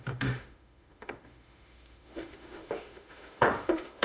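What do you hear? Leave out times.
Handling noise from unpacking and setting up a paper shredder: a string of irregular thunks and knocks of hard plastic parts, with rustling of the packaging.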